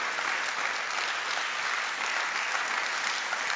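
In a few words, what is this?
applause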